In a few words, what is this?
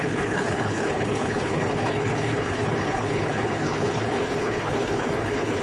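blender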